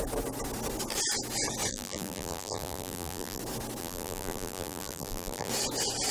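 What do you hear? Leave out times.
Felt-tip marker drawn across balsa wood sheeting along a card guide, giving short scratchy strokes in a few bouts, over a low steady hum.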